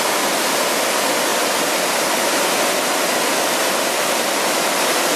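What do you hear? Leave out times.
River rapids rushing over rock ledges: a steady, loud rush of whitewater.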